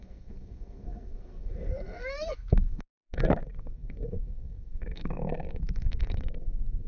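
Seawater heard from a camera plunged under the surface: the sound cuts out for a moment about two and a half seconds in, then returns as loud, muffled underwater gurgling and sloshing.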